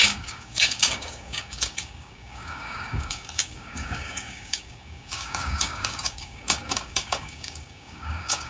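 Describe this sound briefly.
Adhesive tape being handled and pressed onto a cardboard toilet-paper roll: quiet, irregular clicks and crackles.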